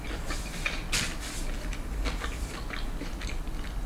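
A person chewing a mouthful of loaded tater tots topped with cheese and ranch: quiet, irregular mouth clicks and smacks, one slightly louder about a second in.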